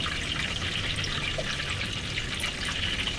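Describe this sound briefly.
Oyster fritters deep-frying in a wok of hot oil: a steady sizzle and crackle of bubbling oil, over a low rumble.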